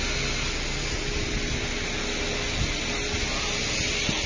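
Steady street and vehicle noise: an even hiss with a faint, constant hum beneath it.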